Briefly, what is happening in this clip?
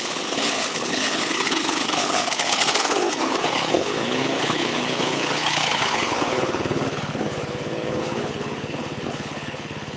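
Off-road dirt bike engine revving as it climbs the trail toward the camera.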